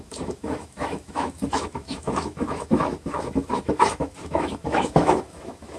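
Plastic spreader mixing Bondo body filler on a mixing board: a run of soft, irregular scraping and slapping strokes, a few a second, a little louder past the middle.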